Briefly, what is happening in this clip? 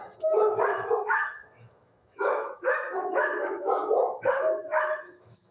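Dog barking in rapid runs of repeated barks.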